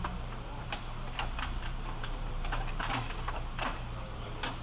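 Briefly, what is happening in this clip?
Wooden panels of a tobacco baling box being handled and fitted together, giving scattered knocks and clacks.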